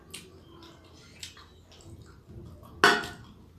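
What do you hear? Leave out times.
Fingers squishing and mixing rice with curry on a plate, with small clicks against the plate.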